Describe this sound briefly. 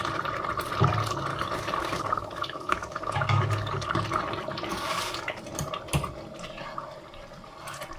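Chickpea-and-meat cooking broth poured by the ladleful into a pot of hot tomato-onion sauce, with liquid splashing and a few knocks of the ladle on the pot.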